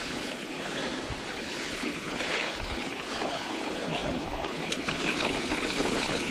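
Mountain bike on Schwalbe Ice Spike studded tires rolling over packed snow, with wind rushing over the action camera's microphone. There is a sharp tick about four and a half seconds in.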